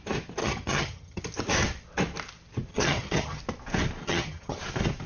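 Drywall panel being handled and shifted against the wall framing: a run of irregular knocks, bumps and scrapes of board on wood.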